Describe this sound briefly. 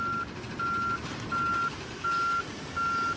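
Autocar ACX natural-gas Heil front loader garbage truck: the engine runs raised to drive the hydraulics as the arms work.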